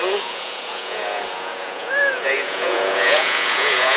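Engine and propeller of a Mitchell A-10 ultralight running as the aircraft flies low past, growing louder near the end. A voice is heard in short snatches over it.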